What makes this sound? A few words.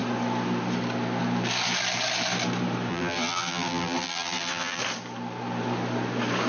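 coins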